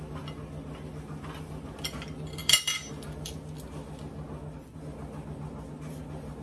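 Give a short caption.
A steady low hum runs throughout, with a few sharp clicks and taps of a kitchen knife cutting bell peppers against the countertop.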